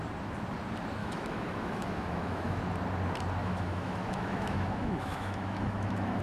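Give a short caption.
Steady road traffic noise with a low, even hum underneath and a few faint ticks.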